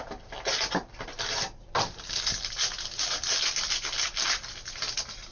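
Clear plastic card sleeve or wrapper crinkling and rustling as trading cards are handled, a run of quick irregular crackles.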